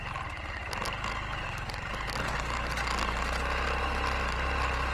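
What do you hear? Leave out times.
Motorcycle engine running steadily as it rides over a rough dirt road, with scattered clicks and knocks from the bumps.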